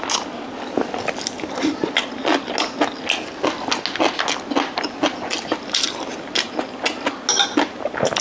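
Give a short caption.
Close-miked eating sounds: chewing and lip smacks as grilled eel is eaten, mixed with chopsticks tapping against the dishes.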